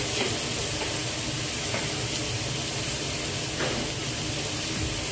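Chopped onions and whole spices sizzling in olive oil in a stainless steel pot: a steady frying hiss with a few faint crackles.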